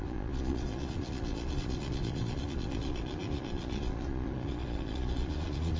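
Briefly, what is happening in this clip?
A colouring pencil scratching over paper in rapid back-and-forth shading strokes, a continuous rubbing scratch.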